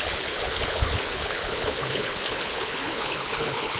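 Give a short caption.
Shallow mountain creek running over rocks and gravel, a steady, even babble of water.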